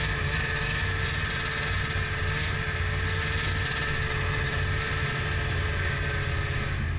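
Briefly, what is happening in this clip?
Snowmobile engine running at a steady cruise, heard from on board, with an even drone and no big changes in speed.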